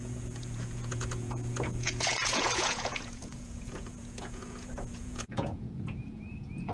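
A small blue catfish splashing into the river as it is released over the side of the boat: one short splash about two seconds in. Under it a steady low hum runs and cuts off suddenly about five seconds in.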